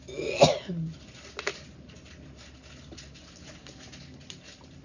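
Close-up eating sounds of a person eating stew with her fingers: a loud mouth noise about half a second in with a brief low hum after it, then a sharp click and faint scattered clicks of fingers and food.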